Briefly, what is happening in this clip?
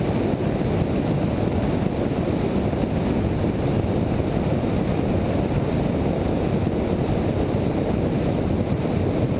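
Steady, loud rush of wind and road noise picked up by a camera mounted on the hood of a moving car.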